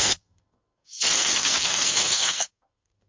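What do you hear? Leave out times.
Compressed-air blow gun fired in a string of short hissing blasts, blowing out freshly cleaned carburetor parts.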